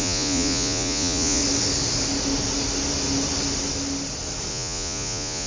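Gravity-feed paint spray gun hissing steadily as it lays a light coat of paint on a car fender, kept gentle so as not to wet the surface, for a blended spot repair. A steady low hum runs under the hiss and stops near the end.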